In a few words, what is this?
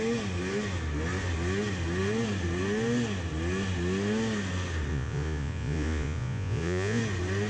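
snowmobile engine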